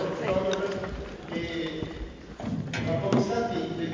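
People talking off-microphone in a large hall, with high-heeled shoes clicking on the stage floor as someone walks.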